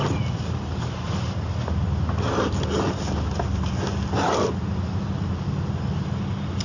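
Lid of a foil-wrapped cardboard gift box sliding off, then the paper inside rustling open in a few brief swishes, over a steady low hum.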